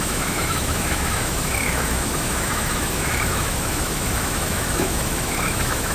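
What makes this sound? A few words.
animal call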